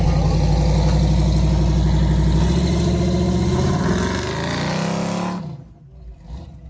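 Off-road vehicle engine running hard under load during a strap recovery pull. Its pitch climbs for about a second near the middle, then it drops off abruptly, leaving a quieter low engine rumble.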